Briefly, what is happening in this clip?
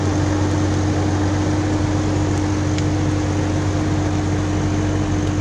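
Bobcat E26 mini excavator's diesel engine running steadily with a constant hum.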